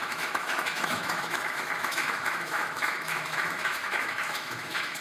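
Audience applauding steadily, beginning to die down near the end.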